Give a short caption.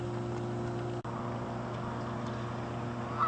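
Geese honking.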